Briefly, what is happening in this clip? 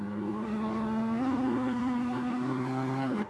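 BMW M4's twin-turbo inline-six running under hard acceleration, its note climbing steadily in pitch.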